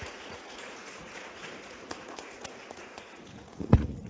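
Audience applauding, the clapping thinning out toward the end. A single loud thump comes just before the end.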